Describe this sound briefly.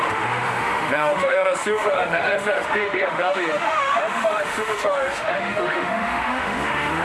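Drift cars, a BMW 3 Series and a Toyota Supra, sliding in tandem: engines revving up and down at high rpm over tyres squealing and skidding.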